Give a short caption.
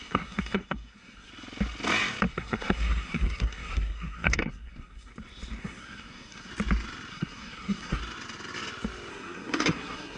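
2015 Yamaha YZ450F's single-cylinder four-stroke dirt-bike engine revving up and down in short bursts at low trail speed, with frequent sharp knocks and clatter from the bike banging over rough ground.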